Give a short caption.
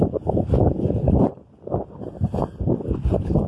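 Wind buffeting the microphone, a rough, uneven rumble that rises and falls in gusts.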